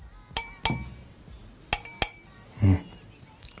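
Glass clinking: about five sharp clinks with a short high ring, in two groups about a second apart, like one glass bottle knocking against another.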